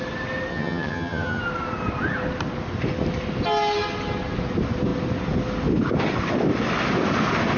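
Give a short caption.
Irish Rail 22000 Class ICR diesel multiple unit passing through the station at speed.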